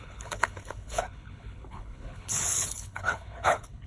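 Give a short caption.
Garden hose spraying a stream of water at a Rottweiler, which snaps and bites at the spray.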